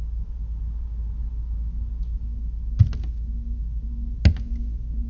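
Low, droning horror-film score. Past halfway a faint pulsing hum comes in, with two sharp heavy thuds about a second and a half apart, like a slow heartbeat.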